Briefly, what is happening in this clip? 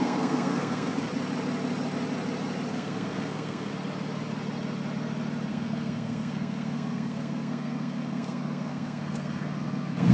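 Lotus Exige Sport 380's supercharged 3.5-litre V6 idling steadily, heard from inside the cabin.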